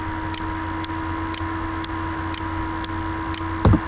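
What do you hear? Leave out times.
Computer mouse clicks as the corners of a CAD sketch are picked one by one: a string of faint clicks.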